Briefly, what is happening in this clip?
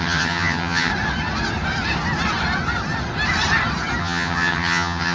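A large flock of snow geese calling overhead, a dense continuous chorus of honking calls.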